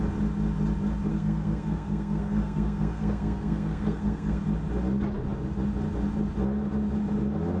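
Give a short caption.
Nissan Skyline R32 GT-R's RB28 straight-six engine starting, settling into a steady idle.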